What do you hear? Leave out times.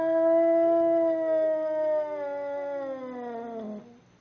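Domestic cat's angry yowl: one long, drawn-out call held steady.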